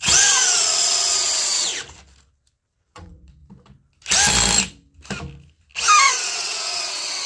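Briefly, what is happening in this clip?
DeWalt cordless drill driving screws through a steel floor flange into a ceiling beam.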